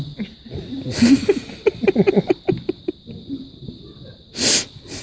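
Theatre audience laughing, with spectators close by giving quick breathy bursts of laughter that rise about a second in and die away. Near the end comes one short breathy snort or sniff. A faint, steady high whine runs underneath.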